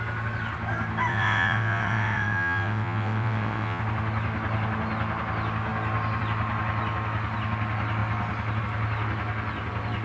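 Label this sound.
rooster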